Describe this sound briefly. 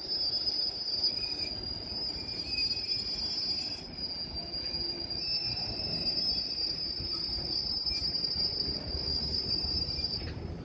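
Freight train of hopper wagons rolling past, wheels squealing on the rails with a steady high-pitched screech that breaks off and returns, over the continuous rumble and clatter of the wagons.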